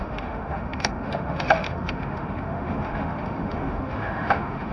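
Street noise heard from a moving bicycle: a steady low rumble of road and traffic noise, broken by three short, sharp clicks.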